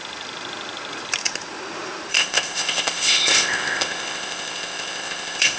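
Small craft scissors snipping the corners out of a scored cardstock strip: one sharp snip about two seconds in and a louder one near the end, with paper rustling after each.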